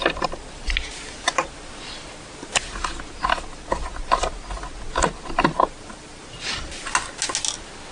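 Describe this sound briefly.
Small screwdriver turning a rusty slotted screw in the side of an old steel meter case: irregular small metallic clicks and scrapes, with the case handled in the hand.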